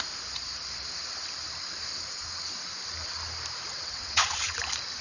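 Steady rush of flowing creek water, with a short, louder burst of noise about four and a half seconds in.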